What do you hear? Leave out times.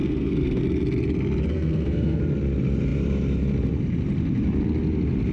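Sport motorcycle engine running at road speed under a steady rush of wind, its pitch rising and falling several times as the throttle opens and closes.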